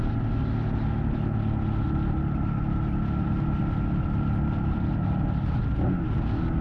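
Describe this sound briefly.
Ducati Panigale 899's Superquadro L-twin engine running under way.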